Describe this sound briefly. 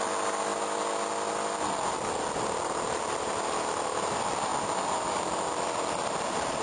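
Motorcycle engine running under way, its note rising and falling with the throttle, heard from a camera mounted on the bike.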